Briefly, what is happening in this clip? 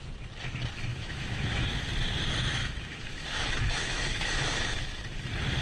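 Skis scraping and carving over hard-packed snow on a downhill run.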